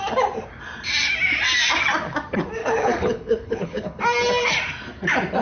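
A baby and adults laughing together in repeated bursts, with a short held high note about four seconds in.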